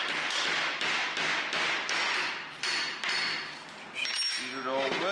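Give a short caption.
A mallet tapping a new pin into a Dana 30 differential carrier.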